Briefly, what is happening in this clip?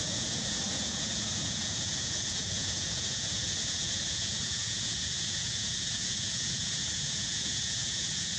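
Steady, high-pitched drone of an insect chorus, unchanging throughout, over a low rumble.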